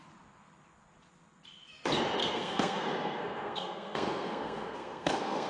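Tennis ball being struck and bouncing on a court, a sharp hit about every second or so starting a third of the way in, with short high squeaks of tennis shoes between the hits.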